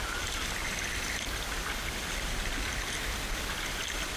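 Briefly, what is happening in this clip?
Kayak paddle strokes.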